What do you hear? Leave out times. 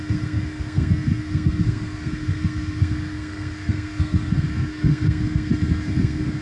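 Background noise on a computer microphone: a steady hum with an uneven low rumble beneath it, like a fan or air conditioning.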